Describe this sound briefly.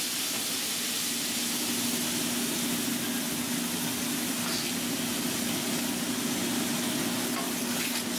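Chopped steak sizzling on a flat-top griddle, a steady frying hiss over a steady low hum.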